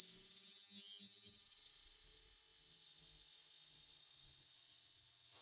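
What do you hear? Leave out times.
Male northern dog day cicada (Neotibicen canicularis) singing.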